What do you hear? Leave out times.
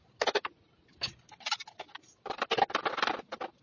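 Small hammer tapping nails into the joints of a white board shelf frame: irregular sharp knocks.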